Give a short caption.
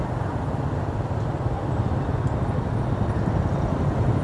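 Street traffic heard from a moving motorbike.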